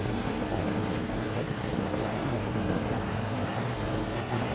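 Muddy floodwater rushing across a road in a steady, unbroken rush.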